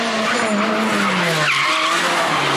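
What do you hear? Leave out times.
Rally car engines at racing speed passing one after another, the pitch climbing as each revs out and dropping at gear changes and lifts.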